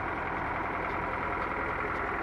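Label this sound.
diesel engine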